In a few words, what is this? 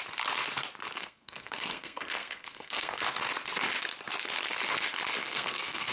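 plastic packaging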